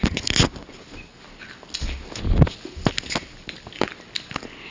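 A nut being chewed close to the microphone: a run of sharp crunches and clicks, with a heavier thump about two and a half seconds in.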